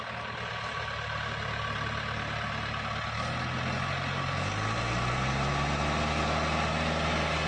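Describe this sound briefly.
Mahindra 575 tractor's four-cylinder diesel engine running steadily.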